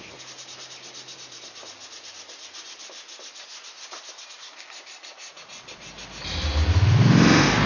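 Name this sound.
vehicle engine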